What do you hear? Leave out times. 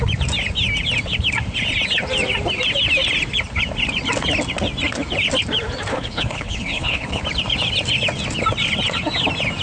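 A flock of young white meat chickens peeping continuously in short, high calls, with an occasional lower cluck.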